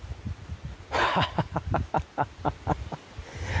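Quick, rustling, crackling steps through leafy forest undergrowth, about six strokes a second for a couple of seconds, with wind rumbling on the microphone.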